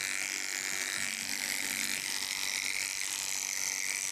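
Cordless dog grooming clipper with a snap-on comb running steadily, buzzing as it cuts through a poodle's curly coat along the jawline.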